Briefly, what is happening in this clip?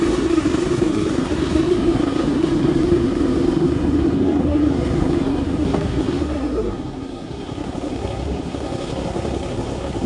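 Yanmar 3TNV70 three-cylinder diesel in a 2008 John Deere 2653B mower running steadily at high speed.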